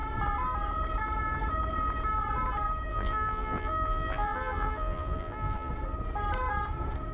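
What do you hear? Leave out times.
Two-tone emergency sirens sounding in steadily alternating notes over a constant rumble of wind on the microphone.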